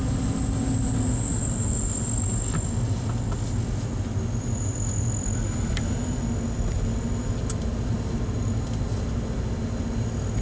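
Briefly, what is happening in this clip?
Car engine and tyre noise heard inside the cabin while driving: a steady low rumble with a held hum.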